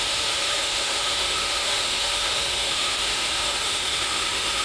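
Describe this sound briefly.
Excavator-mounted hydraulic tunnel saw with a large water-cooled diamond blade cutting into a concrete block: a steady high whirring hiss.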